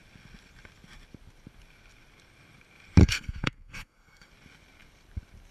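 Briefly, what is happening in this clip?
Handling noise on a chest-mounted camera as a small fish is landed and unhooked on a gravel riverbank.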